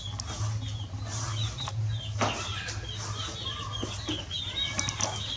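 Birds chirping, a quick string of many short, high chirps, over a steady low hum.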